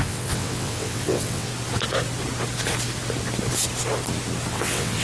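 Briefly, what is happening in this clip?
Samoyed puppy mouthing and chewing a tennis ball close by: faint scattered clicks and soft knocks.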